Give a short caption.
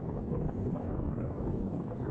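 Wind rushing over the built-in microphone of a camera on a moving motor scooter, with the scooter's engine and the surrounding motorbike traffic underneath; loud and steady throughout.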